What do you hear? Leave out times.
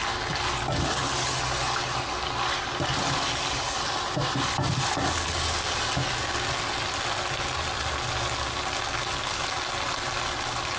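Wooden spoon stirring sauced penne in a pot on the hob over low heat, with a steady faint sizzle. The spoon knocks against the pot now and then.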